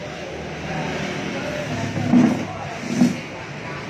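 Scooter engine running steadily at idle, with two brief louder sounds about two and three seconds in.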